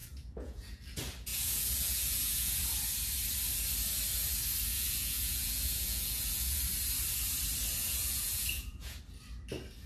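Aerosol can of hydro dipping activator spraying in a steady hiss over the film in the dip tank, activating it. The spray breaks off for about a second near the start, then runs again until shortly before the end.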